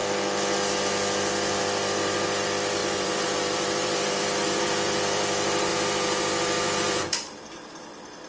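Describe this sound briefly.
Calcomp 565 drum plotter's stepper motors running, a steady even whirring hum at one pitch.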